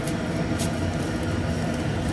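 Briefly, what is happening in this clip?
Soft squishing and pattering of gloved fingers pressing and spreading cooked rice over a sheet of dried seaweed on a bamboo rolling mat, with a few faint clicks, over a steady mechanical hum.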